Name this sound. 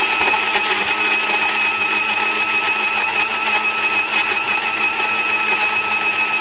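blender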